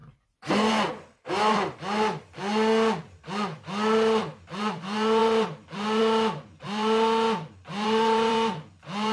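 Electric stick blender pulsed on and off about a dozen times, starting about half a second in. Each pulse is a motor hum that climbs as the blade spins up and drops as it stops. It is blending hot oil and water phases together to emulsify them into lotion.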